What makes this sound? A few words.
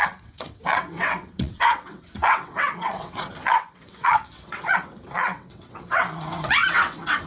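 puppy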